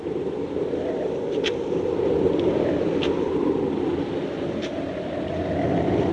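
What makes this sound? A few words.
wind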